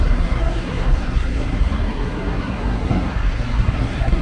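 Steady low rumble of city street noise, mostly motor traffic.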